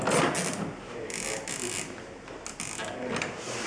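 Plastic zip ties ratcheting through their locking heads as they are pulled tight, in several short zips a second or so apart.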